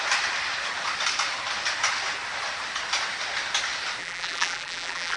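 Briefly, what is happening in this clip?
An H0 model freight train hauled by a Piko Vectron BR 193 model locomotive, rolling along the track. Its metal wheels make a steady hissing rumble on the rails, with many sharp clicks over rail joints and points.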